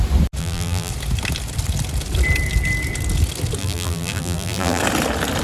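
Light rain falling on wet pavement, with a low rumble underneath. A short, high, steady tone sounds about halfway through, and a louder hiss comes in near the end.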